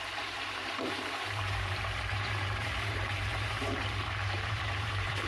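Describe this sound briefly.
Chicken drumsticks deep-frying in hot oil in a karahi, a steady bubbling sizzle.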